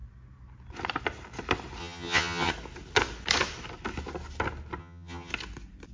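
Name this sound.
packaging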